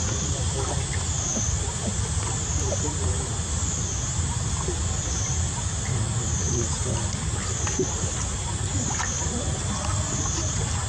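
Steady outdoor ambience at a pool where macaques are swimming: a high insect drone swelling and fading about every one and a half seconds over a low rumble, with scattered faint ticks and small splashes.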